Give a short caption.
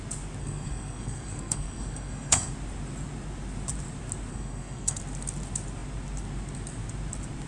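Computer keyboard typing.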